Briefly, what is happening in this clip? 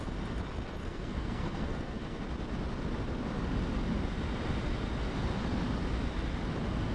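Steady rush of wind on the microphone over the steady drone of a KTM Duke motorcycle's engine cruising at highway speed.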